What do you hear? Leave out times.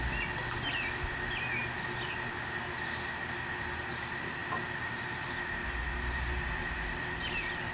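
Outdoor ambience.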